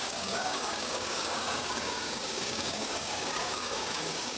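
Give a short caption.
Pork belly and pork neck cubes sizzling steadily in their fat on a hot cast-iron cauldron-lid grill.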